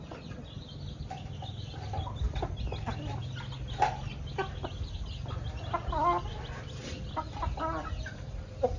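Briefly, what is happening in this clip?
A flock of chickens clucking softly while foraging.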